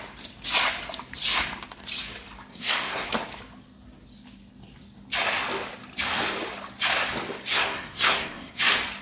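Rhythmic swishing strokes, one about every two-thirds of a second, with a pause of about a second and a half near the middle: the sound of hand cleaning work such as scrubbing.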